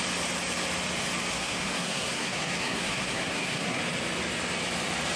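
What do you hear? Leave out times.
Soft-wash roof-cleaning rig: a pump engine running at a steady hum under a continuous hiss of spray.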